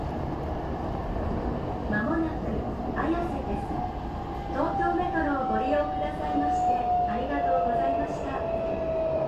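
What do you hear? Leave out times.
Electric commuter train heard from inside the carriage, rumbling along the rails with scattered wheel clicks over rail joints.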